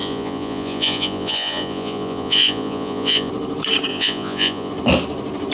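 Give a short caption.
A metal spoon clinking and scraping on a plate in short irregular taps while eating, over a steady low hum.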